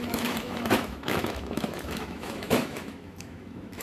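Plastic snack-food pouches crinkling and rustling as they are handled and moved, with a few sharp crackles.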